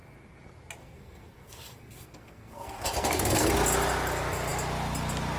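A pressure washer's small gasoline engine starting about three seconds in, catching and settling into a steady run, after a few light clicks of handling.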